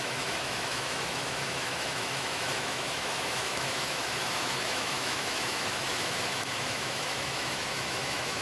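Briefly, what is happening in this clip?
Steady heavy rain falling.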